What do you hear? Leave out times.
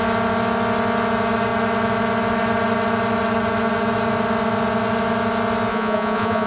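Small DJI quadcopter drones hovering, a steady buzz of several propeller tones.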